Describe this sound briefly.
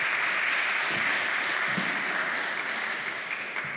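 Audience applauding.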